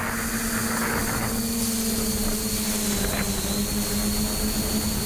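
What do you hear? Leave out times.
TBS Discovery quadcopter's electric motors and propellers humming at a near-steady pitch, heard up close from on board.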